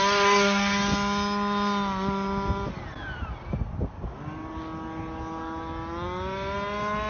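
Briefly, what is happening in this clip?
Redcat Rampage XR Rally 1/5-scale RC car's small two-stroke gas engine idling.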